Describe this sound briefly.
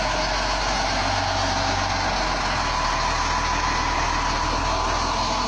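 Heavy truck's diesel engine running steadily as a B-double (Superlink) rig manoeuvres in reverse, its level stepping up and down several times.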